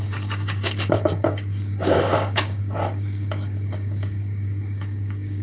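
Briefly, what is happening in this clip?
Knife cutting through the baked crust of a potato-filled bread on a glass plate: a run of small crackles and scrapes.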